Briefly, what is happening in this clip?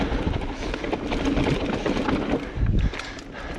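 Mountain bike rolling down a dry dirt singletrack: tyres on dry dirt and leaves, with the bike rattling and wind on the microphone.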